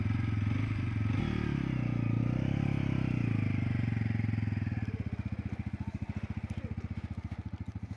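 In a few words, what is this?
motorcycle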